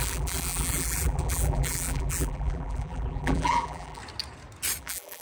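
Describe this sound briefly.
Aerosol spray paint can hissing in a string of passes with brief pauses, laying a light coat of green paint on a plastic tractor body panel.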